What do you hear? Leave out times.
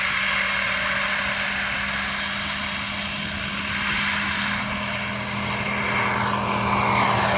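Light aircraft's Rotax engine and three-blade constant-speed propeller running.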